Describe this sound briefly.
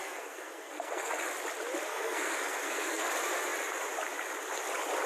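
Small sea waves breaking and washing up a sandy shore in a steady wash of surf.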